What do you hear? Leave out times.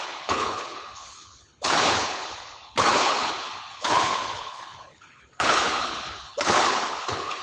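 Badminton rackets hitting a shuttlecock in a rally, about nine sharp cracks at an uneven pace, each ringing on in the large hall.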